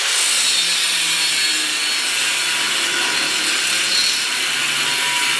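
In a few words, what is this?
angle grinder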